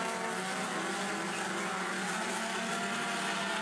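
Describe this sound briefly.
Several four-cylinder dirt-track race cars running around the oval, their engines overlapping.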